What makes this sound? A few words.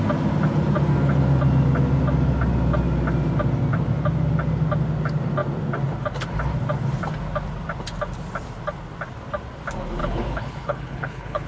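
ticking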